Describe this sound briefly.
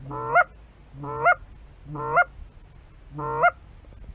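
Five loud Canada goose honks, each rising in pitch and breaking sharply at the top.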